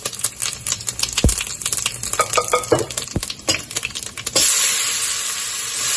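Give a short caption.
Whole spice seeds sizzling and crackling in hot oil in a stainless steel Dutch oven.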